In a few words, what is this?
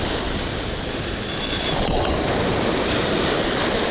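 surf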